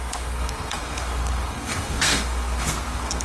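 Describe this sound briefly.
Cat's claws on a sisal-rope scratching post and cat-tower platform: irregular scratches and sharp clicks.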